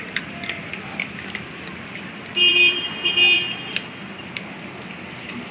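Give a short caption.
Cats and kittens begging.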